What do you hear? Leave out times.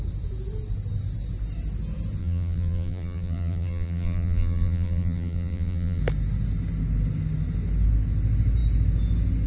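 Steady high-pitched trilling of insects throughout, over a low background rumble.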